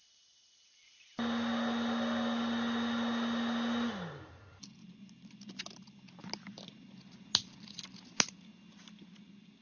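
LaserPecker 2 blue diode laser engraver running with a steady high whine, then a louder hum whose low tone drops in pitch and stops about four seconds in as the machine winds down. Then light clicks and taps of cut 2 mm black acrylic being handled on the finned metal base, with two sharper clicks near the end.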